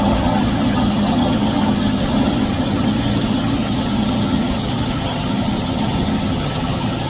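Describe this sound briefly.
Norwood Frontier OS-23 portable bandsaw mill running steadily, its engine holding a constant pitch while the band blade cuts along a poplar log.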